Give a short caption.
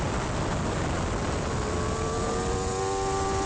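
Aprilia RSV4's V4 engine at full racing effort, heard onboard over wind rush. It revs up in several rising pulls, each cut short and picking up again at a lower pitch as the rider shifts up.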